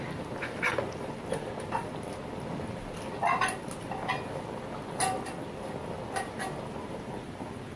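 Metal spoon scraping and clinking against a small stainless-steel bowl as chopped mushrooms are tipped into a soup pot: a few light, separate clinks and scrapes, the loudest about three seconds in.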